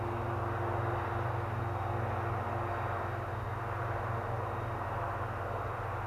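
Radio-controlled Depron model Avro Vulcan B2 in flight, its motors a steady distant hum that eases slightly as it flies off, over a constant low rumble.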